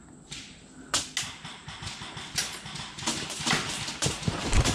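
Irregular sharp pops and snaps of airsoft guns firing across the field, starting about a second in, with a dozen or more shots over the next four seconds.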